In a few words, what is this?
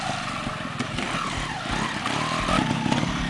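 motorcycle engine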